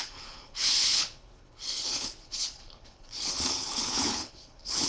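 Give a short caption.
Hot instant ramen noodles being slurped from a bowl with chopsticks.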